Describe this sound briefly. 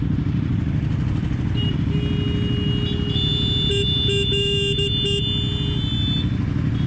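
Motorcycle engines idling with a steady low rumble.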